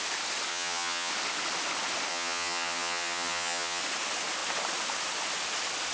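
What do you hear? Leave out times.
A small waterfall pouring over rock into a pool, with the stream rushing among boulders below: a steady, unbroken hiss of falling and running water.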